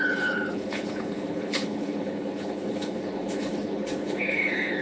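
Rhea chicks calling with long, falling whistles, one fading out just after the start and another beginning near the end, over a steady low mechanical hum, with a few light taps in between.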